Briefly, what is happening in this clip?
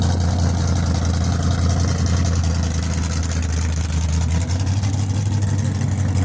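1962 Chevy II gasser drag car's engine idling loudly as the car creeps along at walking pace.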